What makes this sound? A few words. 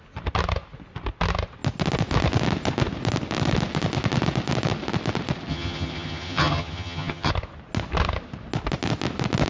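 fireworks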